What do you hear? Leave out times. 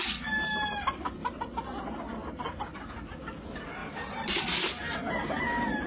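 Kelso gamefowl roosters crowing and clucking, two crows with slightly falling pitch.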